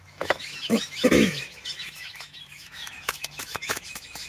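An oracle card deck being shuffled by hand, a run of light clicks and flicks of the cards, with birds chirping.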